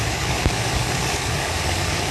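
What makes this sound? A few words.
vehicle engine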